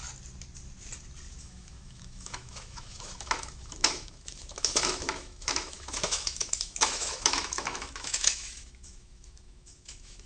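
Clear plastic compartment box being handled and its lid opened: a run of plastic clicks, taps and crackles, busiest from about three and a half to eight and a half seconds in, then quieter.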